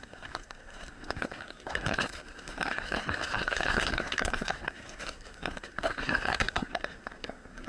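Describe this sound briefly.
Mountain bike ridden along a dry dirt trail: tyres crunching over gravel and leaf litter, and the bike rattling and knocking over bumps.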